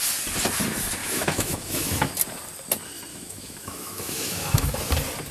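Scattered clicks and knocks from handling and movement, then low thumps about four and a half seconds in as the RV refrigerator door is opened.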